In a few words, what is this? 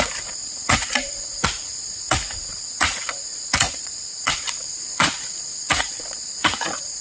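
hand tool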